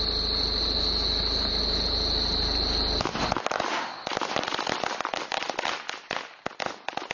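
A Standard-brand 100-shot firecracker string (ladi) going off: about three seconds in it bursts into a rapid, irregular run of sharp bangs that keeps going.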